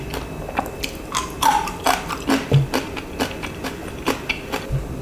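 A woman chewing a mouthful of food, with irregular short mouth clicks, one of the louder ones about one and a half seconds in.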